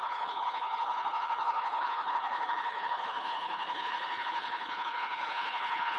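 Sound decoder in an OO gauge Class 59 model locomotive playing the Class 59's EMD two-stroke diesel engine through its small onboard speaker. The engine runs steadily with a constant high whine over it, and the sound cuts in sharply at the start.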